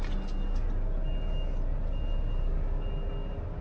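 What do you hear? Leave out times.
Volvo FH truck's diesel engine running at low speed, heard from inside the cab, while the truck reverses.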